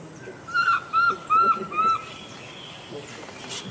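An animal giving four short, high-pitched calls in quick succession, each rising and then falling in pitch, starting about a second in.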